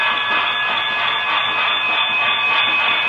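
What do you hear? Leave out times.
Sound-equipped model steam locomotive giving a steady hissing train sound, with a few faint held tones in it.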